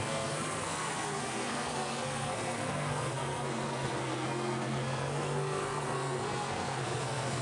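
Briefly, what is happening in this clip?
A field of dirt-track race cars running laps together, several engines heard at once with their pitch rising and falling as the cars circle the oval.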